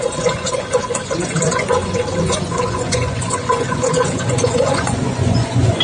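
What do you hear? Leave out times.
Water pouring in a steady stream from a kettle into a pressure cooker already full of water and soaked grains, splashing into the liquid.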